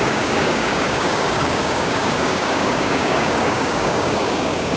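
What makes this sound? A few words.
rushing noise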